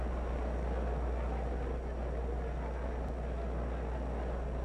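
Steady noise with a constant low hum underneath, from an old film soundtrack, with no break or change.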